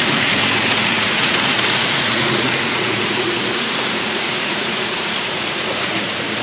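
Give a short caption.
HO-scale model trains running on the layout's track, a steady rattling hiss of wheels on rails.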